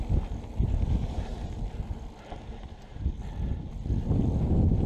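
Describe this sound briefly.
Mountain bike riding fast down a gravel single track: tyre rumble on the dirt and wind on the microphone, with small knocks and rattles from the bike.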